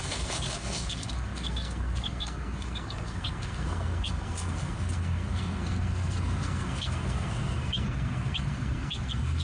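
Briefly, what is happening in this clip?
Baby chicks peeping over and over in short high notes while brooding under a hen, over a low steady hum.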